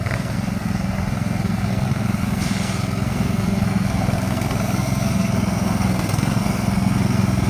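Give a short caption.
Off-road modified lawn tractor engines running hard as the tractors drive through deep mud.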